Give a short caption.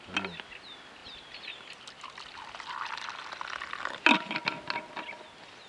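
Small birds chirping.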